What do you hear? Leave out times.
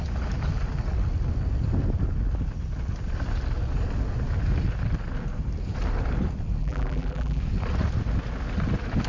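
Wind rushing over a mountain bike's action-camera microphone during a fast downhill run, with the tyres rolling over loose dirt and stones and the bike rattling in scattered sharp clicks.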